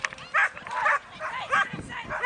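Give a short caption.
A dog barking over and over in short, sharp, high barks, about a dozen of them at uneven intervals, with voices in the background.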